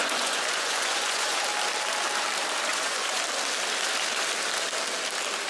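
Studio audience applauding, a steady patter of many hands clapping that slowly dies down.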